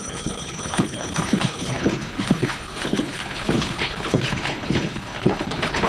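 Footsteps of two people, including high heels, walking on a hard office floor: an irregular run of short knocks, about two to three a second.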